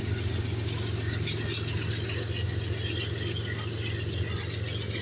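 CSX diesel-electric locomotives of a departing freight train passing close by, their diesel engines running with a steady low drone and scattered clicks and rattles over it.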